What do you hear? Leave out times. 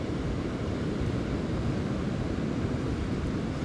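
Wind rumbling on the microphone over rough surf breaking on a shingle beach, with a few sharper low thumps from gusts.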